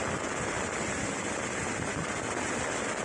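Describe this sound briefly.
Heavy tropical rain falling steadily on asphalt and leaves.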